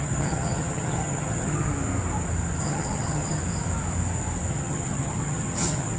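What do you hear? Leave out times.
Dusk insect chorus of crickets: a steady high-pitched trill.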